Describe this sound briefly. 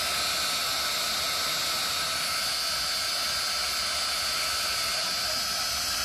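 Car starter motor running free on a 12 V battery, a steady high whine with a hiss. It draws nearly 30 A at about 11 V with no load.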